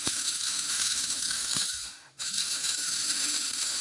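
Small Cookworks electric spice grinder running at high speed, whole cloves, star anise and grains of selim rattling against the blade as they are ground. It stops briefly about two seconds in, then starts again for a second pulse.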